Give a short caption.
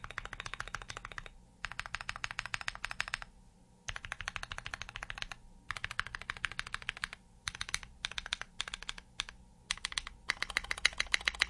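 Typing on a mechanical keyboard: a Brutal60 with Akko CS Matcha Green linear switches and Akko ASA-profile doubleshot PBT keycaps. The keystrokes come in fast runs with several short pauses.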